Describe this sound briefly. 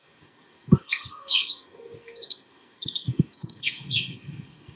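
Grey-capped greenfinch chirping and twittering in quick, repeated short calls, with a few dull low thumps.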